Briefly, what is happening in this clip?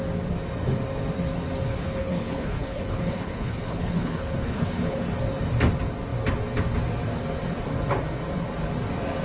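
A steady low mechanical drone with a constant hum tone in an enclosed racquetball court, with a few faint knocks.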